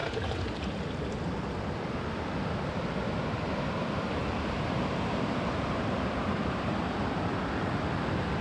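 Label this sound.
stream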